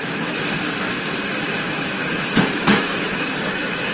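Train running along the track, heard from inside its rear cab: a steady rolling rumble, with a double clack of the wheels on the track about two and a half seconds in.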